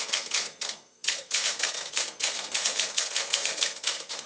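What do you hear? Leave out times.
1953 Smith-Corona Sterling manual typewriter being typed on quickly, a dense run of key and typebar clacks.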